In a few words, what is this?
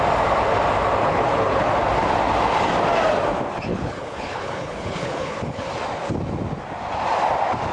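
freight train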